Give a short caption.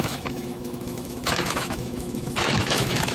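Three short bursts of rustling and handling noise as squash blossoms and a handful of shredded cheese are piled onto a tortilla on a griddle pan, over a faint steady hum.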